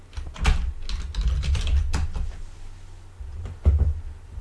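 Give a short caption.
Computer keyboard typing: a handful of separate keystrokes clicking, with a low rumble beneath them.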